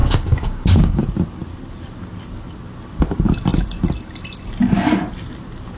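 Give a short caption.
Orange juice dripping and splashing from a hand-squeezed orange half into a glass blender jar, with scattered small taps and squelches of fruit and knife.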